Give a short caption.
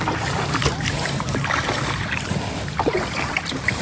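Kayak paddle dipping and splashing, with water lapping at the hull.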